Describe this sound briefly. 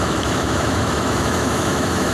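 Diesel engine of a Kobelco SK380 crawler excavator running steadily.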